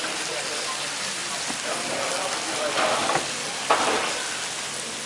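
Huge joints of beef sizzling on a hot flat-top griddle: a steady hiss and crackle of fat and juices, swelling louder briefly around three and four seconds in.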